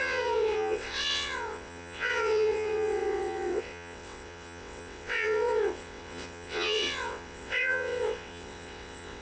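A cat meowing over and over, about seven meows with short pauses between them; some are drawn out and slide down in pitch.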